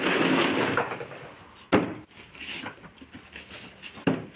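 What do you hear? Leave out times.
Plastic paver moulds repeatedly knocked against a board to release freshly cast interlocking cement pavers: a steady run of sharp knocks and clatter, with a few longer, noisier stretches in between.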